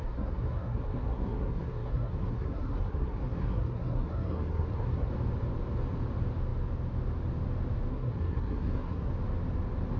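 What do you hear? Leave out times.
Hyundai i10's 1.0-litre three-cylinder petrol engine pulling hard under full acceleration, heard from inside the cabin, its pitch climbing slowly over a heavy rumble of road and wind noise.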